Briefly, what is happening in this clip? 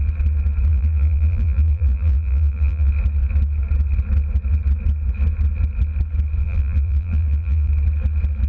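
A derny's small motor running steadily at a constant pace, with a steady high whine over a deep rumble.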